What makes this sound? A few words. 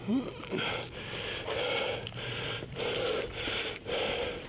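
breathing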